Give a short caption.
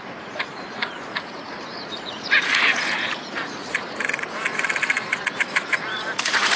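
Great crested grebes mating on a floating nest: a few faint calls over a steady background hiss.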